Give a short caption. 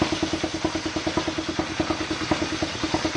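Stationary engine of a mobile circular sawmill running steadily, driving the circular saw blade.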